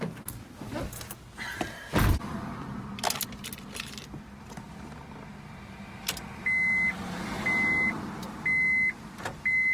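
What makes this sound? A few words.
car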